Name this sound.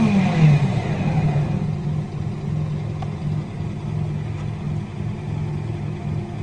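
car engine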